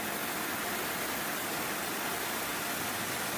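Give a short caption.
Conveyor car wash tunnel running: water spraying and cascading onto a car while the rotating wash brushes turn against it, a loud, steady rush of water noise with a faint machine hum under it.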